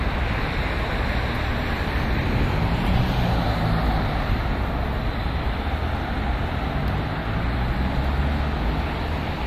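Steady city street traffic noise from passing vehicles, with wind noise on the microphone.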